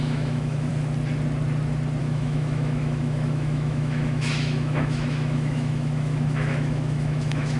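A steady low hum, like a fan or motor running, with a few faint clicks or taps about halfway through and near the end.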